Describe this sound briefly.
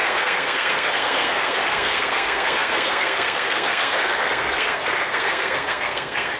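Audience applauding a storyteller at the microphone.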